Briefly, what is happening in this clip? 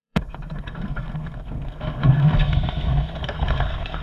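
Wind rushing over the microphone of an action camera mounted on a hang glider during its launch run and takeoff.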